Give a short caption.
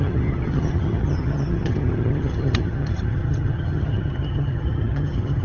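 A steady low rumble of outdoor background noise, with a few faint clicks and ticks scattered through it.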